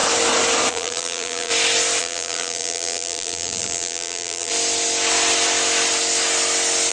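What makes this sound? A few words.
pressure washer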